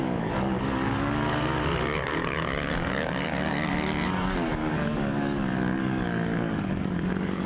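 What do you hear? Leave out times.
Kawasaki KX250F's single-cylinder four-stroke engine revving hard while riding a motocross track, heard on the bike. Its pitch climbs and drops again and again as the rider accelerates, shifts and backs off the throttle.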